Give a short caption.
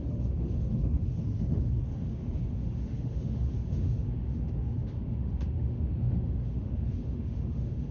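Steady low rumble of a Nozomi Shinkansen bullet train running, heard from inside the passenger cabin, with a few faint clicks.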